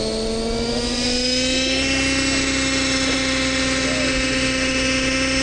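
Engine-powered radio-controlled model helicopter spooling up and lifting off: a steady engine-and-rotor whine rises in pitch and grows louder about one and a half seconds in, then holds steady as it climbs and hovers.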